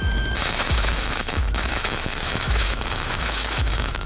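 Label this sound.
welder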